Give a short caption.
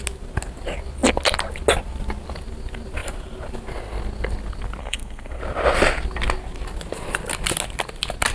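Small plastic cup jellies being handled and peeled open by hand: scattered crinkles, crackles and short clicks of the plastic.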